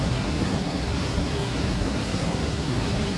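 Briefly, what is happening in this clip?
Iguaçu Falls: a huge mass of water pouring over the falls into the gorge, a loud, steady rush of noise that never lets up.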